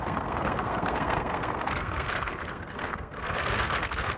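Steady rushing jet noise from a regional airliner descending on approach, mixed with wind buffeting the microphone, dipping briefly about three seconds in.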